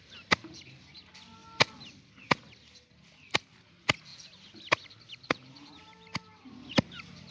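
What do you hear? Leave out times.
Farmyard sounds.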